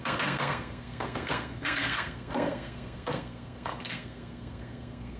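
Marker pen rubbing and scratching on an acrylic tube in a run of short strokes, stopping about four seconds in.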